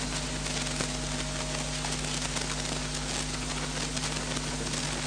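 Steady electrical hum with hiss from the microphone and amplifier system, with no recitation.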